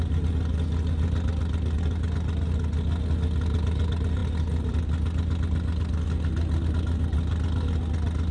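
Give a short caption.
Formula offroad buggy's engine idling steadily.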